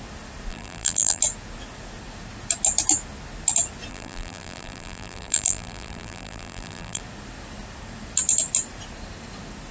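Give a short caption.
Computer mouse and keyboard clicks.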